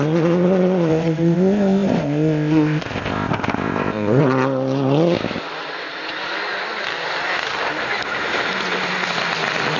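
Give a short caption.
Abarth 124 Rally car's turbocharged four-cylinder engine revving hard and changing gear as the car drives past on tarmac.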